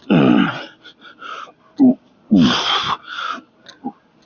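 A man grunting and exhaling hard while straining through reps of a heavy lifting set: four loud, breathy, voiced exhalations, each falling in pitch, about a second apart, with quieter breaths between.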